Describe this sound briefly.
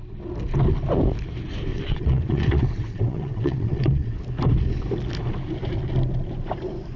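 Wind buffeting the microphone and water splashing against the hull of an RS Aero sailing dinghy driving through choppy water.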